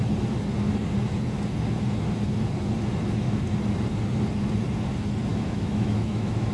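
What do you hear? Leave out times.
Steady drone of a Boeing 777's jet engines at low taxi power, heard inside the passenger cabin, with a constant low hum.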